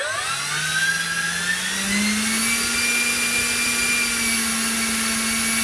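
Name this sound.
ducted fan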